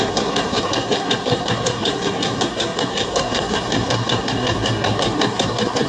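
Electric sewing machine running at medium speed, stitching a zig-zag rolled hem along a saree edge. Its needle strokes come in a steady, even run of about six or seven a second over the motor's hum.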